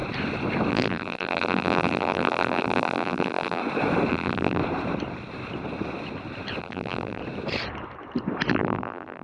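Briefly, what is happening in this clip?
Rough surf and wind buffeting the microphone.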